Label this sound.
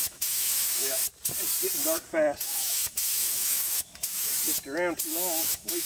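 paint sprayer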